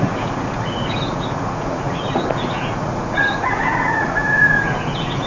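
A rooster crows once about three and a half seconds in, one call lasting about a second and a half.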